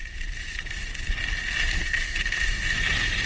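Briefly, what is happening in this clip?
Skis scraping and carving over groomed snow on a downhill run, rising and falling in loudness, with wind buffeting the microphone as a low rumble.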